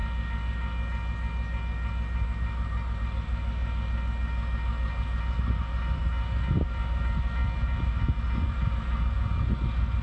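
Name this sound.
train horn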